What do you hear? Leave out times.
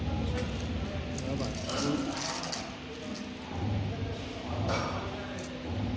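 Stainless steel test cups and small steel balls of a washing fastness tester clinking and knocking as they are handled: a string of sharp metal clinks over a steady hum.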